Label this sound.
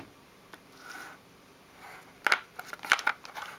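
packing material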